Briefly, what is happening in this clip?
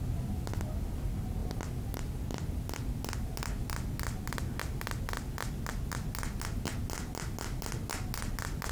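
Tapping on small mini-bar bottles.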